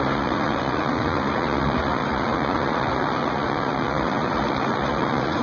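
Steady rush of a fast-flowing, flood-swollen river.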